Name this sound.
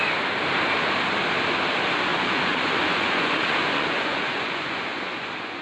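water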